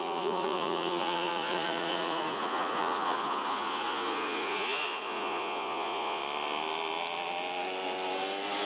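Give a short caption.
Go-kart engine running hard and revving up and down, its pitch falling and rising several times.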